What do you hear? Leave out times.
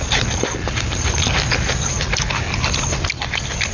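Close-miked eating sounds: a person chewing food, with irregular wet smacking clicks from the mouth, over a steady low rumble.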